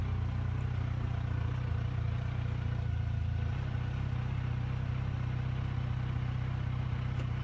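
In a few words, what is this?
motorcycle engine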